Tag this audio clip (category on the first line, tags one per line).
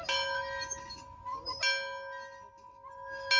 Sound effects > Objects / House appliances
hung
ring
rope